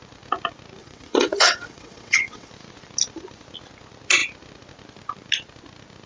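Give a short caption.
Close-up eating sounds from someone eating lod chong, a jelly-noodle dessert. Short wet mouth clicks and smacks come irregularly.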